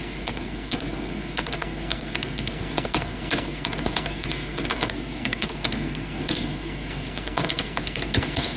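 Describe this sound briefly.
Typing on a computer keyboard: irregular bursts of keystrokes with short pauses between them.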